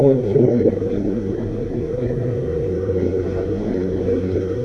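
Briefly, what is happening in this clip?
Motorcycle engine running while riding slowly, its pitch rising and falling with the throttle.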